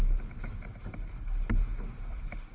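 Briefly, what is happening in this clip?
Windsurfer sailing over choppy water: a steady low rumble of wind and water rushing past the board-mounted camera, with a few sharp knocks.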